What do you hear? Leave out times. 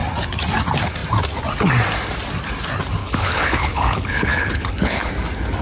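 Dogs giving short, high calls several times.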